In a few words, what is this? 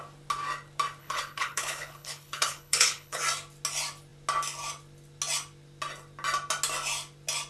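pot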